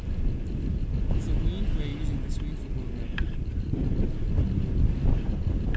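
Wind buffeting the camera's microphone in paraglider flight: a steady, loud low rumble.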